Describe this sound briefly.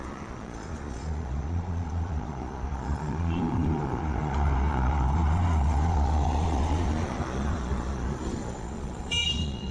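City road traffic.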